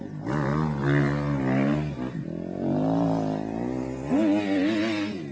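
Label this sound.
dirt bike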